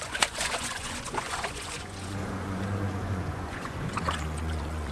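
A hooked largemouth bass thrashing and splashing at the water's surface beside the boat, the splashes dying down after about two seconds. After that a steady low hum continues.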